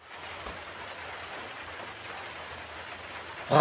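A steady, even hiss of background noise with a low hum, then a man's voice begins just before the end.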